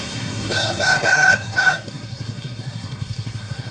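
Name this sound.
fowl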